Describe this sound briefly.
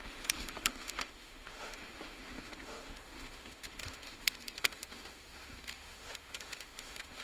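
Mountain bike rolling over rocky, sandy singletrack: tyres crunching on rock and grit, with scattered sharp clicks and rattles from the bike, over a low rumble of wind on the microphone.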